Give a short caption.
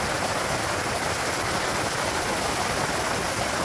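Steady rush of wind and tyre noise from a car driving at speed on a racetrack, with no engine note standing out.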